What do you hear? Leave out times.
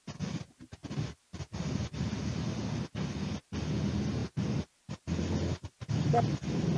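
Harsh, loud noise coming through a video-call connection.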